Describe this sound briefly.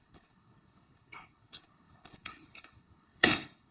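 Metal spoon clinking and scraping against a ceramic plate while turning over stir-fried vegetables: a series of light clicks.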